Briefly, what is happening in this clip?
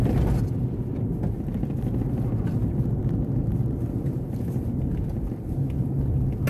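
Car cabin noise while driving on a wet road: a steady low rumble of engine and tyres.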